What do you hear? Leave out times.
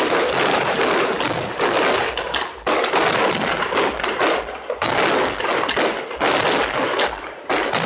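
Fireworks display: a dense, continuous barrage of rapid bangs and crackling from bursting aerial shells.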